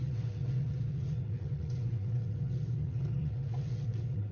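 A steady, low motor hum that switches on abruptly and runs evenly.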